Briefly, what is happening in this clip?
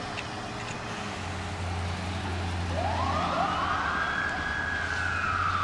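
Fire apparatus sirens wailing as a fire engine and a battalion chief's SUV respond.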